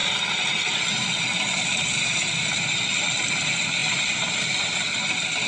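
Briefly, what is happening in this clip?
Steady machine-like noise played through a loudspeaker to get puppies used to noise while they eat; the breeder finds it too weak.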